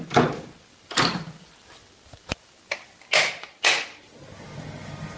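An interior door and a switch being worked by hand: a few dull knocks, then two sharp clicks about half a second apart, after which a low steady hum starts up.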